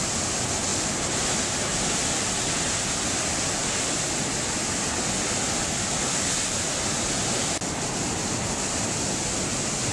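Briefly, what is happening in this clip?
A flooded river rushing over a spillway drop and through churning rapids: a loud, steady rush of water.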